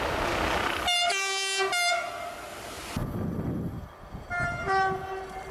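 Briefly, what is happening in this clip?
Two-tone horns of French electric locomotives sounding series of short blasts that alternate between a low and a high note, with some longer held notes, over the noise of trains passing.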